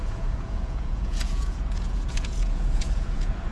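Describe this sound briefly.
Car engine idling with a steady low rumble, with scattered short clicks and rustles of handling.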